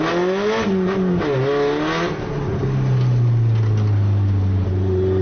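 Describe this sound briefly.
Drift car engine heard from inside the cabin, its revs rising and falling again and again as the throttle is worked through a drift run.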